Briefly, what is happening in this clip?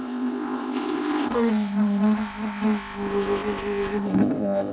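Rally cars at racing revs on a tarmac stage.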